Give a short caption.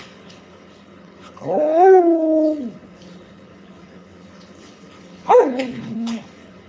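A dog howling.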